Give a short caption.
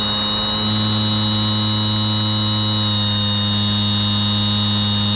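Brushless electric motor and propeller of a Bixler 2 model plane, heard from a camera on board.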